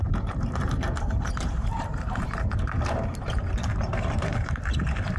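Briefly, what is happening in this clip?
An empty metal wheelbarrow rattling and knocking as it is pushed over stony ground, with footsteps on gravel.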